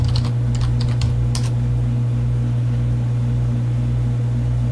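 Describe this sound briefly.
Computer keyboard typing.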